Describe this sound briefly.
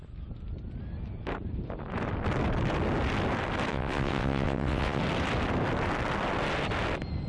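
Wind buffeting a helmet or body-mounted action camera's microphone, mixed with the rattle of a mountain bike descending a dirt trail at speed.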